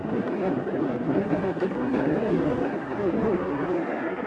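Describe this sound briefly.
Jet aircraft engine noise.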